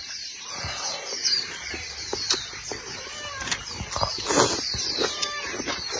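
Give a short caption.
Close-miked eating: a person chewing and slurping shrimp and leafy greens, with many sharp wet mouth clicks and smacks. Small birds chirp repeatedly in the background.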